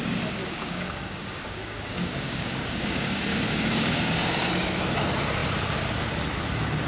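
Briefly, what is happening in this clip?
Black Mercedes-AMG S-Class coupé's engine accelerating away from a standstill, its note climbing several times as it pulls through the gears, over steady city traffic noise.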